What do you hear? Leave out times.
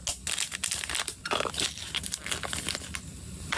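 Plastic snack packaging crinkling and rustling in the hands: small clear zip-top bags and a foil-lined pouch being handled, pressed and rubbed, in a dense run of fast crackling clicks.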